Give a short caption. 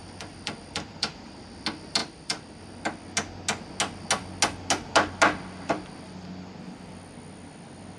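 Hammering.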